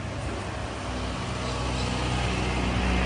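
A motor vehicle's engine rumbling on the street and growing louder over the last couple of seconds as it comes closer.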